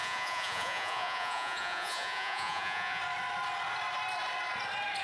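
A basketball being dribbled on a gym floor, over the steady murmur of a crowd of spectators' voices.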